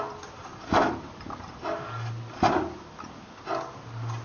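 100-horsepower hit-and-miss stationary gas engine with twin flywheels running, firing with a sharp bang twice about 1.7 seconds apart, with lighter clacks and short low hums in between.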